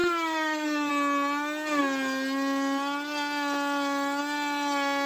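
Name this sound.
router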